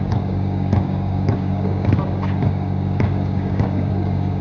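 A basketball bouncing on an asphalt court, several irregular short thuds, over a steady low mechanical hum.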